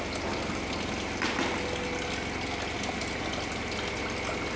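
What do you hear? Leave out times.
Light clicks and knocks of metal engine parts being handled, ending with a rocker cover being lifted off a Jaguar twin-cam straight-six head. Under them runs a steady hiss.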